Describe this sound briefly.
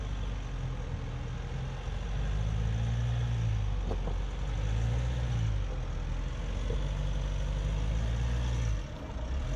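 Jeep engine running while being driven off-road, its pitch rising and falling again and again as the throttle is worked.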